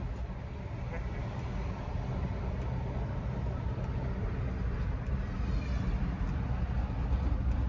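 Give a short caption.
Steady low road and engine rumble heard from inside the cabin of a moving car.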